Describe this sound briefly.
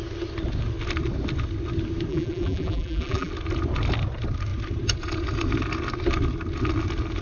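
Wind buffeting the microphone on a moving bicycle, with steady tyre noise on tarmac and scattered small rattles as the bike rolls over rough patches.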